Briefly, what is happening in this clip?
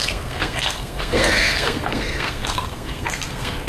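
A person eating rice by hand from a metal plate: chewing with crunchy bites, and fingers mashing and mixing rice, heard as a steady run of small clicks and crackles.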